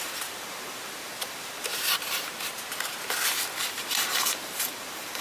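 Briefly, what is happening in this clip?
Small square sheet of paper being folded and creased by hand: crisp rustling with sharp creasing clicks at irregular intervals.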